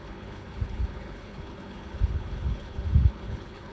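Steady background hiss with several dull low thumps scattered through it.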